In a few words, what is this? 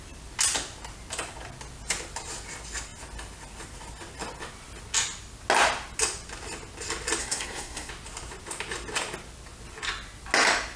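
ratchet wrench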